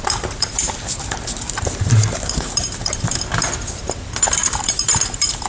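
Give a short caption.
A dog licking and gnawing a hard-candy lollipop on a tile floor.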